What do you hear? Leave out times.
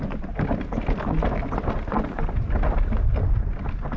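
Clattering and knocking of an electric mountain bike on a rough, rocky trail, many sharp clicks and rattles without let-up, over a low rumble of wind on the microphone.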